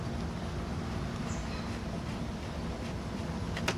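Steady low background rumble with a faint steady hum, and a single light click near the end.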